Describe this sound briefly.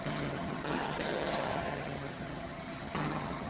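Squash ball being struck by rackets and smacking off the walls during a rally, about five sharp hits that echo around the enclosed court.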